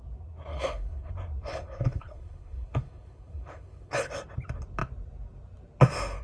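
A person's short breathy exhales, several in a row, the last one near the end the loudest, with a couple of faint clicks between them.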